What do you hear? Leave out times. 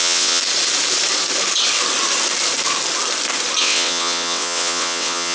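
Food sizzling in a hot wok, with a metal spatula scraping and knocking against the pan.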